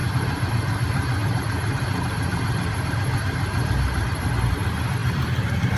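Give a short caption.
A homemade magnet crankshaft machine, driven by a small 12 V electric motor, running steadily: a low hum and mechanical whir from the spinning flywheel, crankshaft and swinging magnet stacks.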